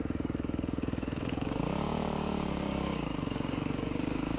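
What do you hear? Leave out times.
2012 Yamaha WR450F dirt bike's single-cylinder four-stroke engine running at low revs with an even, steady pulse.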